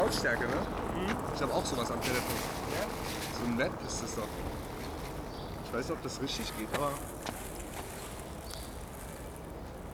Berlin: Vermessungspunkt Friedel- / Pflügerstraße - Klangvermessung Kreuzkölln ::: 08.05.2012 ::: 16:09
Berlin, Germany, 8 May 2012